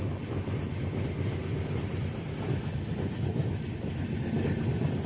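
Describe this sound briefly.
Passenger train rolling slowly into a station, heard from the carriage: a steady rumble of wheels on the track, with wind buffeting the microphone.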